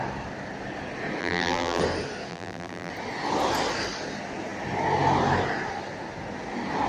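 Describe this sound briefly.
Road traffic: four cars passing one after another, each a swell of tyre and engine noise that rises and fades.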